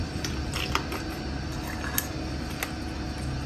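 A few faint, sharp clicks of hazelnuts knocking against a small glass bowl as they are picked out by hand, over a low steady hum.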